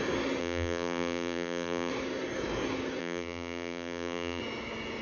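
Electric hand mixer running steadily, its beaters mixing flour and cocoa powder into thick chocolate cake batter in a glass bowl.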